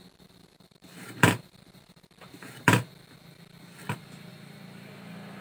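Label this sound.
workbench knocks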